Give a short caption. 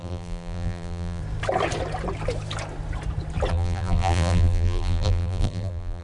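Water splashing and sloshing in a boat's live well as a hand reaches in and grabs a large bass.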